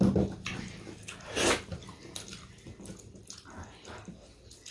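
Wet squelching of bare fingers mashing dhindo into curry gravy on steel plates, mixed with close-up chewing and mouth sounds. There is one louder wet sound about one and a half seconds in.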